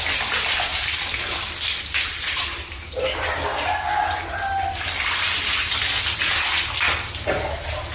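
Water poured from a plastic basin, splashing over a soapy dog and running onto a tiled floor as the dog is rinsed. The splashing is heaviest at the start and again a little past the middle.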